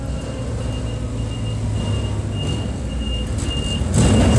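Linde forklift running steadily while its warning beeper sounds in short high beeps, about two and a half a second. About four seconds in, a louder rushing noise joins and holds to the end.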